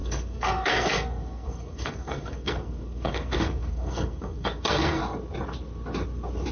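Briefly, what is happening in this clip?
Wooden spoon stirring a thick chocolate, oat and peanut mixture in a saucepan, knocking and scraping against the pot at irregular moments.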